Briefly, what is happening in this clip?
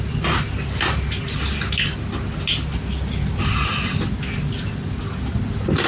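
Mostly near silence.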